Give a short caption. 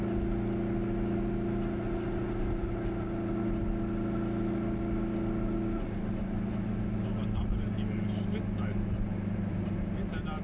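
Car engine drone and road noise heard from inside the cabin while driving at steady speed on an open road.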